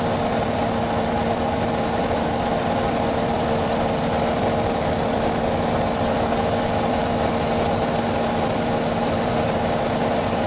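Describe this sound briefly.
Cessna 172's single piston engine and propeller droning steadily in the cabin, a constant hum with several held tones. One short click late on.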